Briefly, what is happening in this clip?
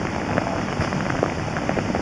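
Heavy rain falling, with many close drops making a dense, fine crackle.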